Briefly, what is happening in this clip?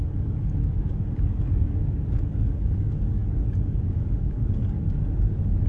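Steady low rumble of a car driving at low speed, its engine and tyre noise heard from inside the cabin, with a few faint knocks.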